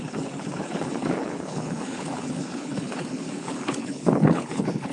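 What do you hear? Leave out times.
Mountain bike ridden fast down a dirt trail, heard from the rider's helmet: steady wind rush over the microphone mixed with tyre noise on dirt and rattling from the bike.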